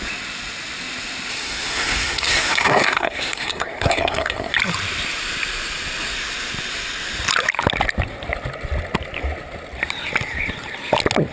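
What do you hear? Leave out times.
Water rushing down a water slide under a rider, heard from a head-mounted action camera, with several loud splashes of water breaking over the camera and a final plunge into the splash pool.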